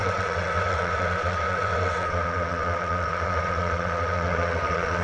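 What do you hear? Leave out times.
Blade 350 QX quadcopter's brushless motors and propellers whining steadily, recorded by the GoPro mounted on the aircraft, over a strong low rumble.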